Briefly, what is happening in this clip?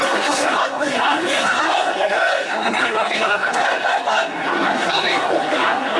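A dense crowd of men talking and calling out all at once, many voices overlapping with no single speaker standing out.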